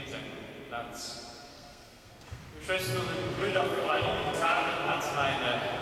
Altenberger Dom - church service
evening church service at altenberger dom. the priest talks about insurances, old-age plans and eternity. it's a bit confused...